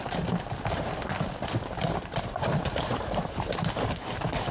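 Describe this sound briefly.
Hooves of a pack train of horses and pack animals walking over a rocky trail, many irregular clops and knocks as shod hooves strike stone and packed dirt.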